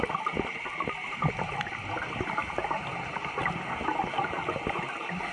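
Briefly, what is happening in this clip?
Underwater sound picked up through a dive camera's waterproof housing: a steady watery hiss full of fine crackling clicks, with a faint steady high tone underneath.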